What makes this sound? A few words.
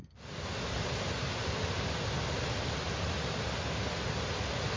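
waterfall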